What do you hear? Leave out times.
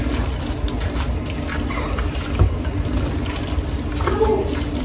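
A fork stirring mayonnaise-dressed tuna salad in a glass bowl.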